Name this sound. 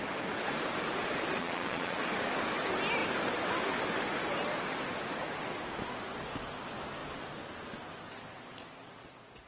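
stream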